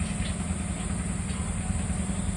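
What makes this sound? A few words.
engine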